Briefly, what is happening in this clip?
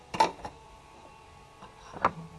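A few separate metallic clicks and clinks of hand tools and brake-line parts being handled.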